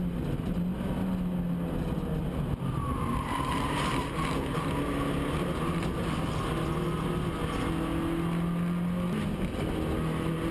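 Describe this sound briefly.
In-cabin sound of an Abarth 500 Trofeo race car's turbocharged 1.4-litre four-cylinder engine at high revs, its steady note dipping briefly with gear changes.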